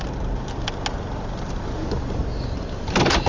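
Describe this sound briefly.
Steady low rumble of a vehicle and wind.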